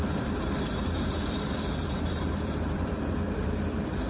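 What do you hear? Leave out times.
Heavy diesel farm machinery running steadily, a loud, even engine hum with a deep low drone.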